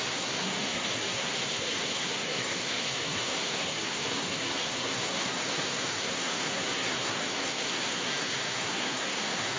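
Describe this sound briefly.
Muddy floodwater pouring over a low weir in a swollen stream: a loud, steady rush of water.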